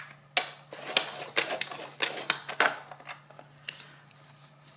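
Paper trimmer's scoring blade carriage drawn along its rail over a strip of patterned paper, scoring a fold line: a quick run of clicks and scrapes. Then fainter ticks as the paper strip is handled.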